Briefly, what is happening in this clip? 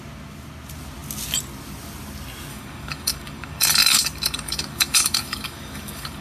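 Light metallic clinks, taps and scrapes of steel head bolts and the cast cylinder head of a Briggs & Stratton small engine being handled and the bolts threaded in by hand.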